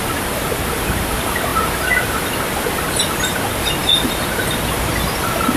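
Steady outdoor background noise with faint, scattered bird chirps, and two sharp clicks near the end.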